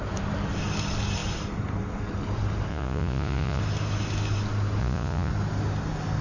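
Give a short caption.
Boat motor running with a steady low hum.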